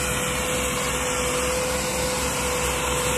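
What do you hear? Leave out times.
Massey Ferguson 260 tractor's three-cylinder diesel engine running steadily under heavy load, pulling a trolley piled with sugarcane.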